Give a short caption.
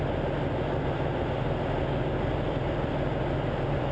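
Cummins N14 inline-six diesel in a semi truck, idling steadily while it warms up after a cold start.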